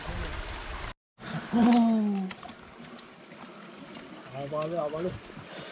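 Creek water running steadily under a person's wordless voice: one long falling vocal sound about one and a half seconds in, which is the loudest thing, and a shorter wavering one near the end. The audio drops out completely for a moment about a second in.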